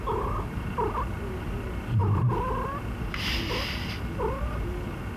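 Scottish Fold cat grooming itself, with short squeaky sounds that rise and fall, about one a second. A low thump comes a little over two seconds in, and a short hiss follows just past the middle.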